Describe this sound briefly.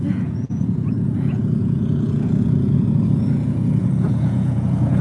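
Small engine of a single-stage walk-behind snowblower running steadily as it clears a sidewalk, getting louder as it comes closer.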